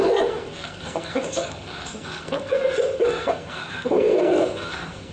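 Fowl clucking while feeding: a quick run of short clucks about halfway through, then a louder, longer call near the end.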